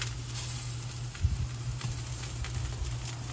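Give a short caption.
T-bone steaks sizzling on a grill grate over hot charcoal, a steady hiss broken by scattered pops and crackles, with a steady low hum underneath.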